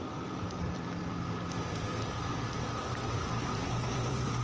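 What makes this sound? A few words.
vehicle engine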